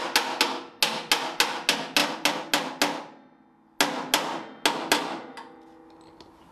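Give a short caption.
A cordless drill runs briefly in sheet steel.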